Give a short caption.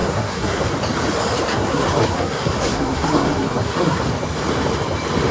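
GBRf Class 66 diesel locomotive, with its two-stroke EMD engine, passing close by with a train of hopper wagons.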